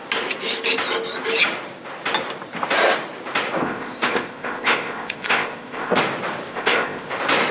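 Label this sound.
file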